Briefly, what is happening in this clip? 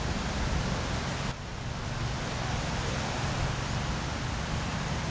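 Outdoor seaside ambience.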